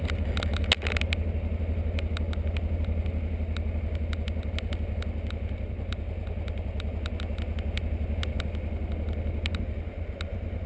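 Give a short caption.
Motorcycle engine running steadily at low speed, heard from on the bike.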